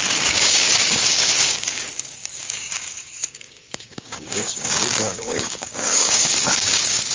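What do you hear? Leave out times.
Footsteps crunching through dry leaf litter and sticks on a forest floor.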